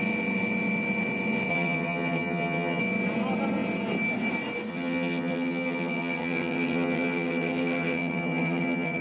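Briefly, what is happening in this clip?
Helicopter cabin noise as the aircraft comes in to land: a steady turbine whine with several constant high tones over a continuous engine and rotor drone.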